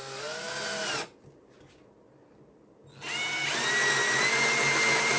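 KIMO 20V cordless drill driving a long wood screw into a block of lumber in two runs. The motor whine climbs in pitch and stops about half a second in, then starts again after a pause of about two seconds, louder, rising and then running steady.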